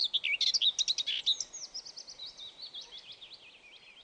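Birds singing: a dense flurry of quick chirps in the first second and a half, then a run of short falling whistled notes that fades away.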